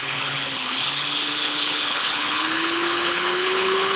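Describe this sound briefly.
Electric toy train motors running against each other under load: a Marx 490 locomotive's double reduction motor whining at full power in reverse, and the Aero car's small motor spinning its propeller with a buzzing hiss. The whine climbs slowly in pitch.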